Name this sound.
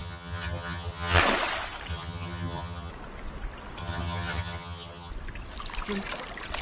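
cast net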